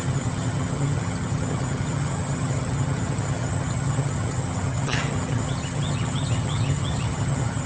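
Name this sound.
machine hum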